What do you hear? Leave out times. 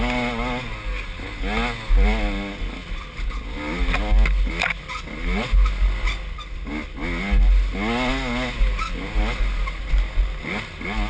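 Dirt bike engine revving up and down over and over as the throttle is worked on a rough trail.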